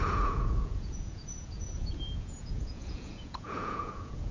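Wind rumbling on the microphone in an open field, with a few faint bird chirps. Two short breathy bursts come at the start and about four seconds in, and a single sharp click sounds just before the second.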